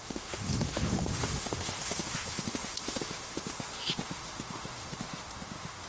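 A horse's hooves galloping on grass turf, a quick run of dull hoofbeats, with a louder, heavier patch about a second in as it lands over a log jump. A single sharp click comes about three seconds in.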